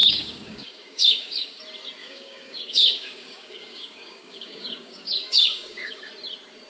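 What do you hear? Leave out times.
Birds chirping: many short high chirps.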